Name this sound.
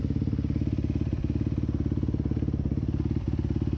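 motorcycle engine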